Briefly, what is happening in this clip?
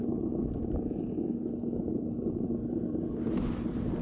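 A boat motor running steadily.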